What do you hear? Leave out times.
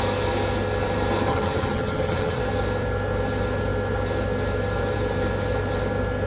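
Myford lathe running, with a steady motor and drive hum.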